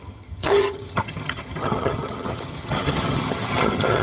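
A bow shot about half a second in: a sharp snap of the released string with a short ringing hum, followed about half a second later by a second, quieter smack. Then light scattered scuffs as the pronghorn buck bolts.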